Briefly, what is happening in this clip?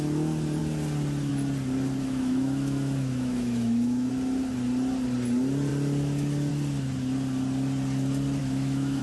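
Polaris RZR Pro R's four-cylinder engine running at low, even speed as the side-by-side crawls along a dirt trail.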